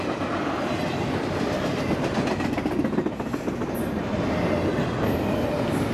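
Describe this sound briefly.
Double-stack intermodal container cars rolling past: a steady rumble of steel wheels on the rails, with the clacking of wheels over the rail joints.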